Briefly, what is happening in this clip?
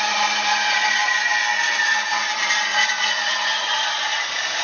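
Bauer 10-amp variable-speed portable bandsaw running and cutting through an aluminium extrusion tube, a steady motor sound with the blade rasping in the metal.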